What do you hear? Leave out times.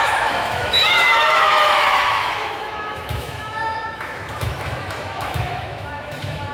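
A volleyball rally in a large, echoing gym: sharp thumps of the ball being hit, with girls' high-pitched shouts and calls.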